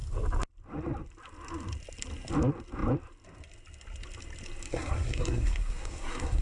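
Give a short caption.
Water heard through an underwater camera housing as a spearfisher swims: low, muffled rushing and sloshing with scattered clicks.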